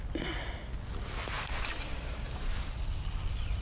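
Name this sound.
wind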